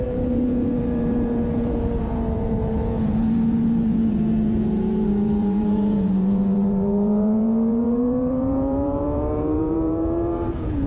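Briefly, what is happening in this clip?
Motorcycle engine heard onboard at track speed over wind rushing past the microphone.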